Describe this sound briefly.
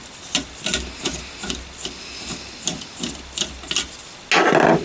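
Metal clicks and scraping as a hand tool unscrews the long steel through-bolts of an electric motor's end cover and a bolt is drawn out.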